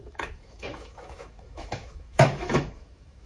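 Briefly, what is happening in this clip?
Plastic knocks, clicks and scrapes as a black plastic hide box is lifted out of a clear plastic snake tub.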